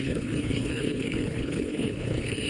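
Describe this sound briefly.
Dirt bike engine heard close up from on board while riding, its pitch climbing and dropping again and again as the throttle is opened and closed.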